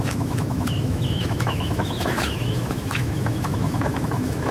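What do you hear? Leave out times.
Carolina dog pawing and nosing at wet mud, a run of small scratching clicks and wet patters.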